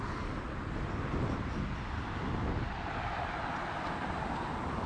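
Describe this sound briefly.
Street traffic: a car drives past.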